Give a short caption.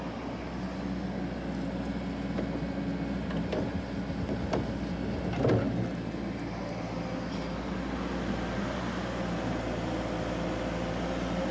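Caterpillar 313F hydraulic excavator's diesel engine running steadily while the machine works its bucket through dirt. A few knocks from the bucket and arm come through.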